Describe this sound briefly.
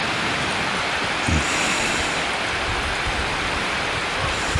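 Steady rush of wind on the microphone.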